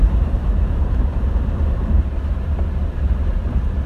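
Jeep driving through shallow floodwater on a road: a steady low rumble of engine and tyres with a hiss of water and wind.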